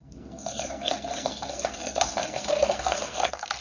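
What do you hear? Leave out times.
Wire whisk beating crepe batter in a bowl, with rapid clicking strokes. After a short break, warm water is poured in a thin stream into the batter while the whisk keeps stirring, giving a splashing, gurgling pour.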